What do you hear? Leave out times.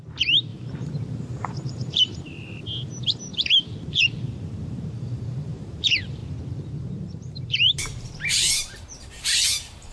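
Birds calling.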